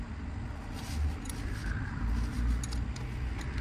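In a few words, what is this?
bicycle brake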